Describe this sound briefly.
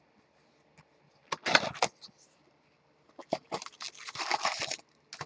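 Hands handling baseball card packs and their wrappers.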